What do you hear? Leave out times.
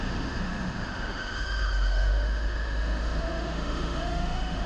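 Go-kart engine heard from the kart itself as it laps the track, its pitch rising and falling again and again as it accelerates out of the corners and backs off into them, over a low rumble.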